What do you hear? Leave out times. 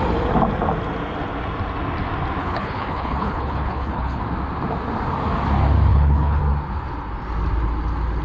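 Wind rumbling on the microphone during a bicycle ride, over a steady rush of road noise.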